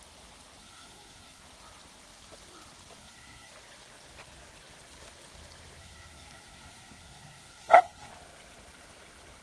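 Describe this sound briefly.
Bubbling stream running steadily.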